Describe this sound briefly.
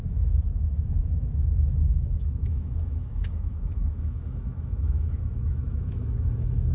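Low, steady rumble of a car driving in the rain, heard from inside the cabin, with a few sharp ticks over it.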